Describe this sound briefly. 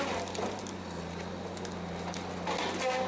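Tigercat 870C tracked feller buncher's diesel engine running steadily while its felling head cuts and handles pine trees. Several times the wood creaks and cracks, with falling squeals and snaps as trunks and branches bend and break.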